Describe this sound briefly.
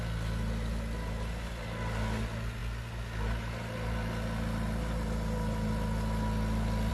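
Heavy diesel engine of earthmoving machinery running steadily, its pitch dipping briefly a few times as it takes load.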